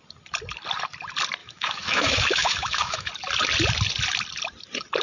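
Water splashing and trickling as a man scoops water over his face with his hands while standing waist-deep in it. It comes in a few spells, the loudest from about two seconds in and again around four seconds in.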